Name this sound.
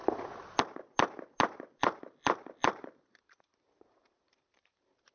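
revolver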